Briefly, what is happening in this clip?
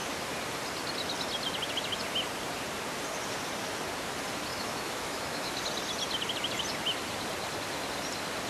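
Waterfall pouring steadily.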